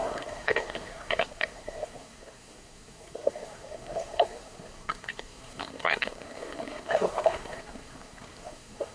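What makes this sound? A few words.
water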